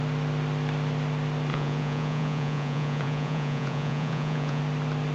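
Steady low electrical hum, like mains hum picked up by the recording setup, with a few faint ticks.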